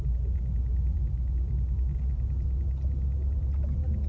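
Steady low rumble of a car's engine and road noise as picked up inside the cabin by a dash camera, while the car drives onto a roundabout.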